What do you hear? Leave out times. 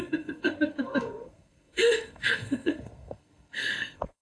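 A person laughing in quick runs of short bursts, with breathy gasps between them.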